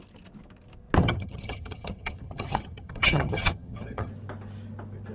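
A run of sharp clicks and knocks, with two louder thumps about half a second in and about three seconds in; then a steady low hum sets in.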